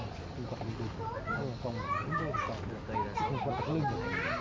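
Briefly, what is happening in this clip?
Indistinct voices of several people talking in the background.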